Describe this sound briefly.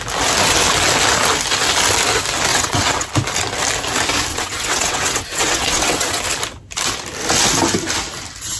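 A thin plastic bag crinkling and rustling as a bowling ball is pulled out of it inside a cardboard box.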